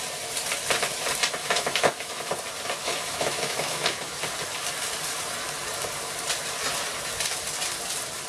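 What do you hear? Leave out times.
Homemade sugar and potassium nitrate smoke bomb burning.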